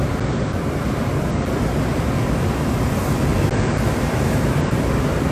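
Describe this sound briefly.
Hot air balloon propane burner firing in one long, steady, loud blast.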